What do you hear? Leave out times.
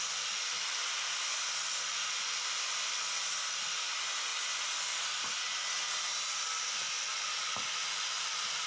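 Electric angle grinder with an abrasive disc running steadily and grinding a hardwood slab: a loud, unbroken whir with the hiss of the disc on the wood.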